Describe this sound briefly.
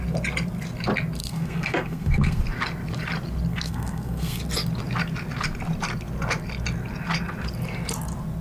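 Close-up chewing of a mouthful of fried rice, with many small wet mouth clicks and smacks.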